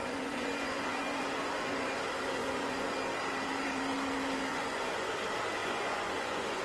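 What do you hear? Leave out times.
Handheld hair dryer running steadily, a continuous rush of air with a low motor hum, blowing onto clear PVC film to heat and soften it.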